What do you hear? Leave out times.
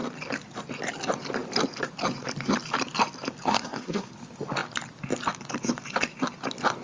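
Close-miked wet chewing and lip-smacking of a mouthful of cheesy lasagna and cheese-sauce-dipped kielbasa sausage, a dense run of sticky clicks and squelches.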